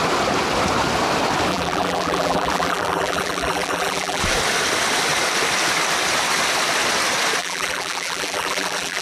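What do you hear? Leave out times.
Small mountain stream cascading over rocks.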